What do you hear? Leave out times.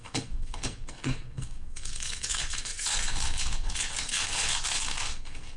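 Foil trading-card packs being torn open, the wrappers crinkling in several longer stretches, with short clicks and snaps of cards being handled and flipped through in between.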